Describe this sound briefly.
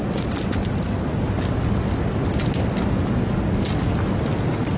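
Iron chain of a prisoner's shackles jingling and clinking as he shifts with a staff, in a few separate light clinks scattered over a steady low background.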